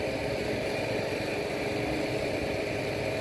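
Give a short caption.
Heavy diesel truck engines of a concrete mixer truck and a concrete pump truck running steadily as they stand ready to unload concrete, with a few light knocks.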